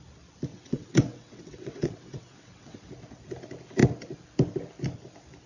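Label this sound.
screwdriver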